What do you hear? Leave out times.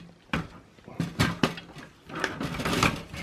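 Clicks, knocks and rubbing from a replacement power supply being handled and set into a desktop PC's sheet-metal case, its cables brushing and tapping against the chassis.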